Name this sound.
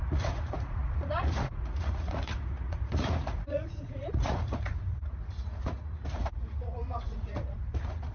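trampoline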